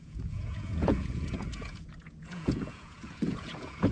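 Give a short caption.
Fishing reel being cranked as a hooked fish is reeled up, with a steady low hum underneath and a few sharp knocks.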